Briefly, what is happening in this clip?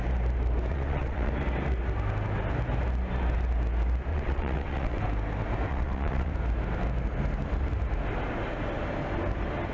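Steady ambient noise of a large indoor shopping mall: a constant low rumble under a wash of hall noise, with no distinct events.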